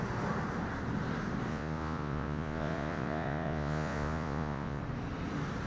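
Steady ice-rink ambience during a hockey game: an even, low rumble of the arena with distant skating and play at the far end of the ice.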